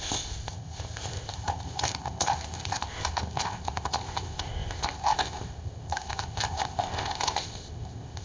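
A knife blade cutting through the thin wall of an aluminum drink can, a run of sharp clicks and scrapes as the can is turned against the blade, busiest in the middle of the stretch.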